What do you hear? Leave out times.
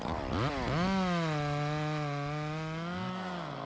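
A chainsaw revving up and down again and again while cutting in a tree.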